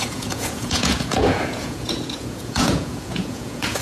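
Rigid plastic top loaders holding trading cards, clacking faintly against each other and the tabletop as they are picked up and stacked: a handful of scattered light clicks.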